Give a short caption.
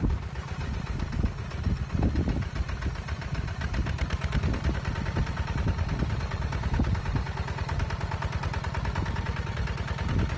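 Two-wheel walking tractor's single-cylinder diesel engine chugging steadily under load as it pulls a disc plough through sandy soil, with occasional louder thumps.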